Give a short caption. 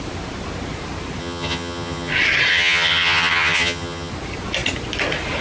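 Rotary cutter slicing fabric along a ruler on a cutting mat.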